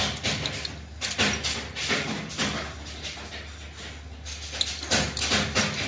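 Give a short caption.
Cast metal motorcycle brake shoes clinking and clattering against one another as they are handled and set down on a heap, in irregular knocks, over a steady low hum.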